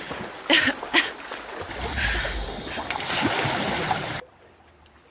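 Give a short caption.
Water splashing and sloshing around a sailing canoe's hull.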